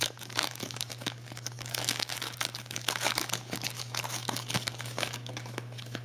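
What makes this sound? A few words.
wrapper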